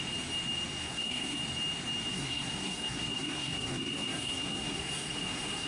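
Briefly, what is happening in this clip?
Large lathe running steadily, turning a big steel disc in its four-jaw chuck: a constant high-pitched whine over an even machine hum.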